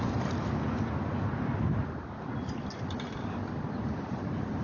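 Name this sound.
vehicle engine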